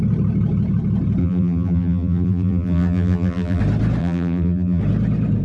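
Chevy pickup engine running with a loud, steady low rumble, its exhaust open because the Y-pipe and catalytic converters are off, heard from inside the cab as the truck rolls slowly.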